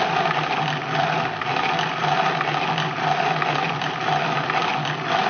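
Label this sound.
plastic gears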